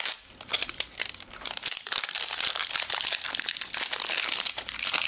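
Plastic shrink-wrap crinkling loudly in dense, rapid crackles as it is peeled and pulled off a Poké Ball tin.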